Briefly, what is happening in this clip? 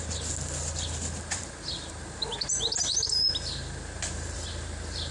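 European goldfinch singing.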